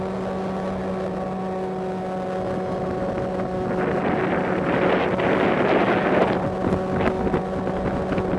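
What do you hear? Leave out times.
Flying wing's electric motor and propeller running steadily with a clear buzzing pitch, heard from the onboard camera.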